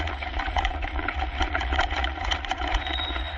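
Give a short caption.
Kona Coiler mountain bike rattling fast down a loose gravel trail, heard through a handlebar-mounted GoPro: a continuous clatter of tyres on stones and the bike shaking over bumps, over a steady low rumble.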